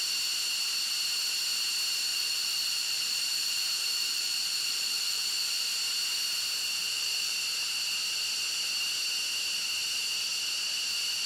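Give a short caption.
F-15C Eagle's twin Pratt & Whitney F100 turbofans running at taxi power: a loud, steady, high-pitched whine.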